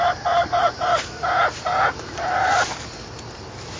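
A hen clucking in a quick run of short notes, about four a second, ending in one longer drawn-out note almost three seconds in: the calling of hens getting ready to lay their eggs.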